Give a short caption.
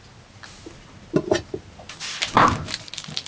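Close handling sounds.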